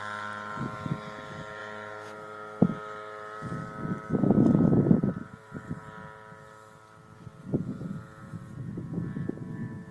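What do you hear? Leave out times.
Engine of a radio-controlled P-51 Mustang model flying past.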